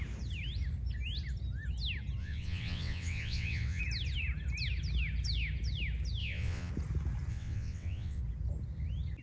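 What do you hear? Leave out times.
Several songbirds singing, a dense chorus of quick downward-sweeping chirps and repeated notes, over a steady low rumble.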